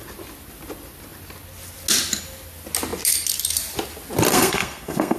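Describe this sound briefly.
Hard plastic body panels of a Peugeot Vivacity 3 scooter being unclipped and pulled off.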